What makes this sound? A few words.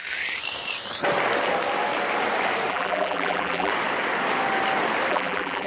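audience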